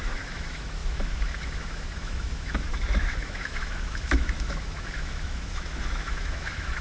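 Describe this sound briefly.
Canoe paddles dipping and pulling through lake water, with small splashes and occasional short knocks. Wind rumbles on the microphone throughout.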